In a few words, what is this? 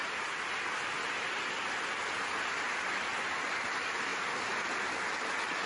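applause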